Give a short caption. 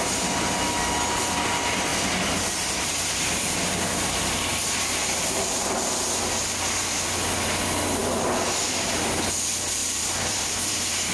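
Machinery of a timber planing and cross-cutting line running, with conveyors, moulder and cross-cut saws together making a steady industrial noise.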